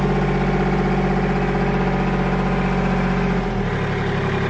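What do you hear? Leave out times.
Kubota L2501 compact tractor's diesel engine running steadily as the tractor drives.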